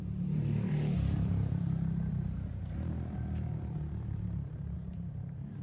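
A motor vehicle engine running nearby with a steady low hum. It swells about half a second in, as if passing close, then eases off.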